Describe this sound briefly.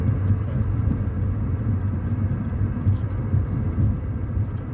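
Cockpit noise of a Bombardier Challenger 350 business jet rolling along the runway after touchdown. A steady, loud low rumble is overlaid with several steady whining tones from its Honeywell HTF7350 turbofans.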